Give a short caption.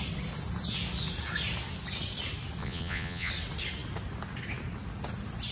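Forest ambience: many birds chirping in short calls, some sliding up or down in pitch, over a steady high-pitched whine and a low rumble.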